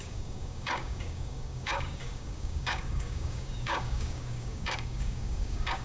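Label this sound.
clock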